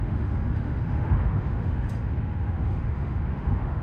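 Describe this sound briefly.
Microfiber cloth buffing a car's painted hood, a soft uneven rubbing as a freshly applied ceramic waterless wash is wiped off.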